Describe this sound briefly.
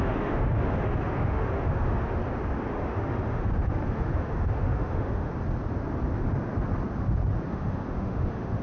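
Airbus A400M Atlas transport's four turboprop engines and eight-bladed propellers running after a low pass, the roar fading and growing duller as the aircraft flies away.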